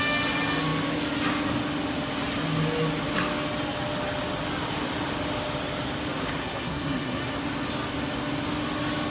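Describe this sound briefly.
Two-head CNC mortising machine for woodworking running with a steady hum.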